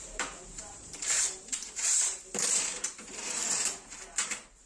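Workbench handling noises: scattered small clicks and taps with a few short scraping, hissing sounds, over a faint mains hum.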